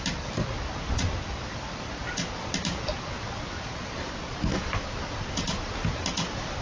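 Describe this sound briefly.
Scattered clicks of a computer keyboard and mouse, irregularly spaced and sometimes in quick pairs or triples, as shortcuts are pressed and the interface is clicked, over a faint steady hiss.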